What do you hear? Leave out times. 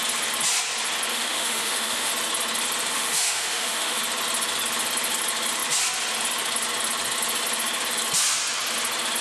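Propane torch roaring steadily as it heats the head of a large single-cylinder stationary engine whose flywheel is turning slowly.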